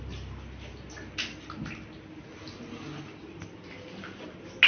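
Hands squishing and kneading raw chicken pieces in a thick wet marinade in a steel bowl: soft wet squelches and small clicks, with one sharper click about four and a half seconds in.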